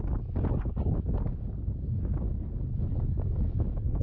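Wind buffeting the camera microphone, a loud, steady low rumble with uneven gusts.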